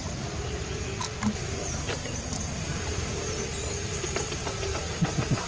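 Steady low outdoor background rumble, with a few scattered clicks and a quick run of sharp soft taps near the end.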